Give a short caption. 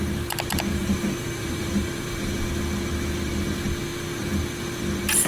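Old desktop PC running.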